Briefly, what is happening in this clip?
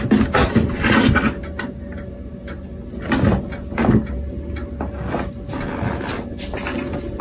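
Kittens scratching and batting at a cardboard box.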